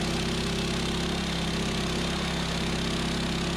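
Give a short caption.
Woodland Mills HM126 portable bandsaw mill's gas engine running.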